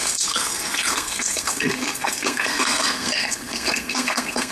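Biting into and chewing a breaded fried chicken wing: quiet mouth sounds of the crisp coating crunching in many small irregular crackles.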